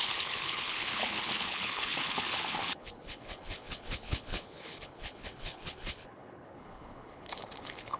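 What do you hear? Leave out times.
Gloved hands plucking red grapes off their stems and dropping them into a stainless steel mesh strainer: scattered light clicks and crackles.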